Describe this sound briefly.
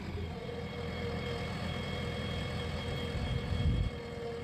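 Diesel engines of a JCB 3DX backhoe loader and a tractor running steadily while the backhoe loads soil, with a steady whine over the engine hum.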